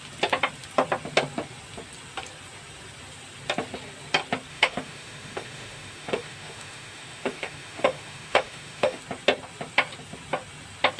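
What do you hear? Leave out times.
Chopped onions frying in hot oil in a frying pan.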